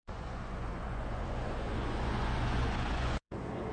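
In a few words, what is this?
car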